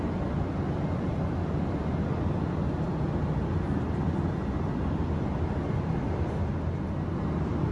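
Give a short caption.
Steady jet airliner cabin noise in flight: the even rumble of engines and airflow inside a Boeing 777-200LR.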